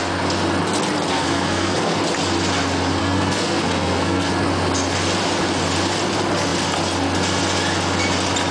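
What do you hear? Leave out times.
Hydraulic concrete crusher jaws on a demolition excavator crunching through a reinforced-concrete floor slab, with irregular cracking of breaking concrete over the machine's steady engine hum.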